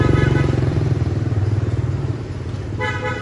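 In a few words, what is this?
motorbike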